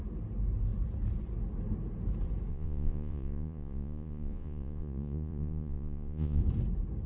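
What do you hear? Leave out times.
Car driving: a steady low rumble of engine and road noise.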